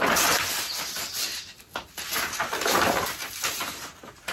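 Loose sheets of printed paper rustling as they are lifted, shuffled and turned, in two soft spells.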